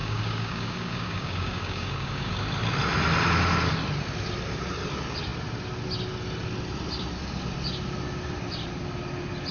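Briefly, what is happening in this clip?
Street traffic: engines of passing motor vehicles running.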